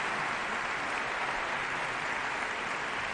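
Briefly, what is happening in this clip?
A brief hush.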